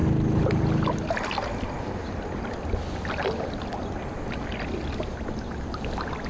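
Kayak paddle strokes in calm water, with small splashes and drips off the blades scattered through. A low steady hum fades out about half a second in.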